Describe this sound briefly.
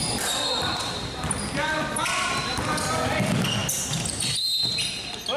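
Basketball game sounds in a large gym: a ball bouncing on a hardwood court, with players and spectators calling out, all echoing in the hall.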